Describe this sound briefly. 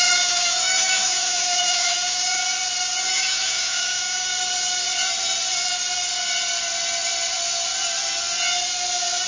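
Hubsan H107D micro quadcopter's four small motors and propellers whining in flight.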